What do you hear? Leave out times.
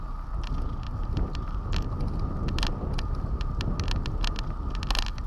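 Bicycle riding on a rough paved road, heard from a handlebar-mounted camera: steady wind and road rumble, frequent short rattles and clicks from the bike over cracks and bumps, and a steady high whine.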